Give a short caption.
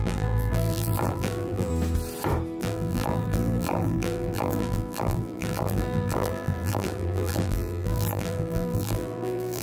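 Chef's knife slicing and mincing fresh ginger on a wooden chopping board: a long run of sharp knife strikes on the board, irregular in spacing.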